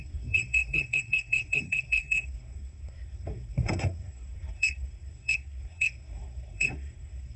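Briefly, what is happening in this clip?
Kaiweets KM201 multimeter beeping.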